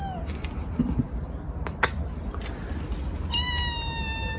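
A long-haired black-and-white kitten meowing: a short call near the start, then a longer, high-pitched meow about three and a half seconds in that holds steady and drops slightly at its end. A couple of sharp clicks come between the two calls.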